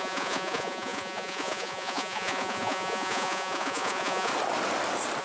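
Sea waves washing over a rocky shore, a steady rushing sound, with a few faint clicks and a sharper one near the end.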